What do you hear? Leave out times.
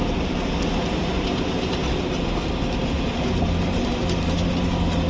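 Four-wheel-drive truck driving slowly on a rough dirt track, heard from inside its cab: a steady engine hum under tyre and cab noise.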